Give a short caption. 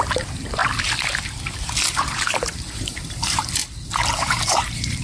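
Hands splashing and sloshing in shallow marsh water while pulling grass off a submerged mesh fish trap: irregular small splashes, drips and trickles.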